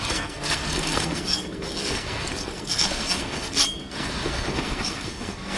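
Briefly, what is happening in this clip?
Spinning fishing reel being cranked.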